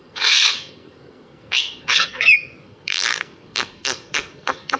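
A young common myna calling: a loud harsh, hissing squawk about half a second in, then a run of short sharp chips and clicks with a couple of rasping notes, ending in a short pitched call.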